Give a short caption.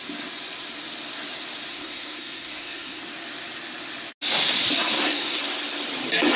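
Chicken frying in a large aluminium pot, a steady sizzle with the scrapes and clinks of a metal slotted spoon stirring against the pot.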